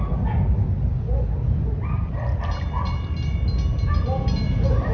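A dog giving short, high whines. Under them runs a steady low rumble, and from about halfway through a high, buzzing tone pulses rapidly.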